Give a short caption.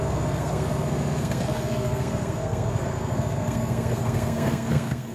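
Motor canoe's engine running steadily with a throbbing note.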